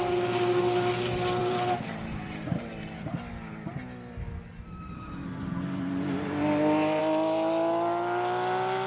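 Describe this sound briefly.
Porsche 992 GT3 R race car's naturally aspirated 4.2-litre flat-six running hard on track.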